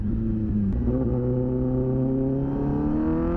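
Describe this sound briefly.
Kawasaki ZX-10R inline-four with an SC-Project aftermarket exhaust, pulling away from idle and accelerating through traffic.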